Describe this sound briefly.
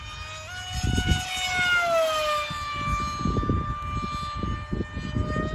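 RC plane's electric motor and pusher propeller whining in flight.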